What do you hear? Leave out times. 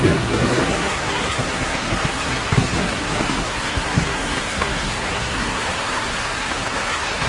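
Thunderstorm: steady rain falling.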